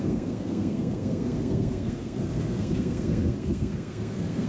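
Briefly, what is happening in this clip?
Heavy rain falling steadily with thunder rolling underneath.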